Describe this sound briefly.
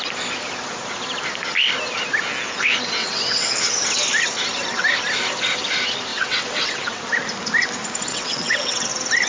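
Evening birdsong: several small birds chirping and whistling in short, scattered phrases and quick sweeping notes, over a steady faint hiss.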